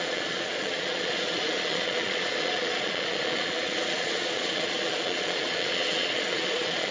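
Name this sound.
steam locomotive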